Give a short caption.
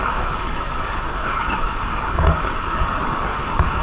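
Freeline skate wheels rolling over an asphalt path: a steady gritty rolling rush with low rumble, broken by a few sharp clicks from bumps in the surface.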